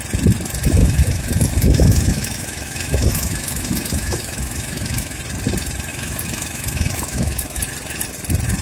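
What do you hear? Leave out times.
Small engine of a motorized bicycle running, with an irregular low rumble and uneven thumps.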